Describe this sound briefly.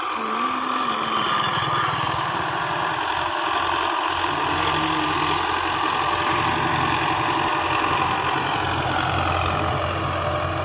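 Belarus 510 tractor's diesel engine running steadily under load as it pulls a land-levelling scraper across tilled soil.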